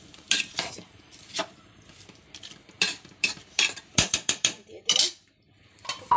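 Spoon scraping and clinking against a metal pot in irregular strokes while chicken, potato and radish are stirred and sautéed in thick spice paste.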